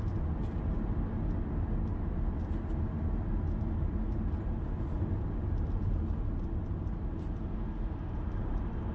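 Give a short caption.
Steady low rumble of a car driving in city traffic, heard from inside the cabin: engine and tyre noise, with a few faint clicks.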